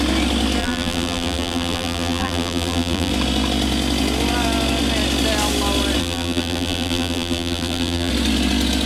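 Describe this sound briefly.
Gas chainsaw running steadily as it cuts through a palm tree's trunk during felling.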